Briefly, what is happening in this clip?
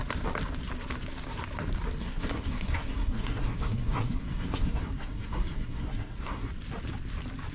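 A dog panting as it runs alongside a moving bicycle, over a low rumble and many short, irregular clicks and ticks from the ride. A steady thin high tone sits under it all.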